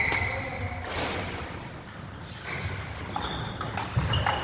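Table tennis balls striking paddles and the table: sharp clicks at uneven intervals, several with a short high ping.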